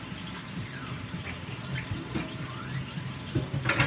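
Flank steak searing in hot oil in a pan, a steady sizzle, with a few short clatters near the end.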